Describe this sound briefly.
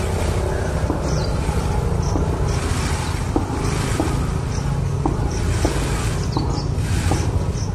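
Insects chirping and buzzing in the vegetation, short high chirps repeating through the whole stretch over a steady low background noise, with a dozen or so short, irregular clicks.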